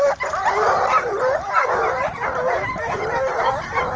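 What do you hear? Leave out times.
A pack of hounds baying and yelping together as they run, many voices overlapping with no break.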